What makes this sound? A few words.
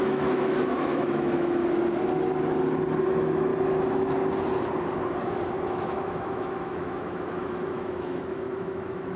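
freight train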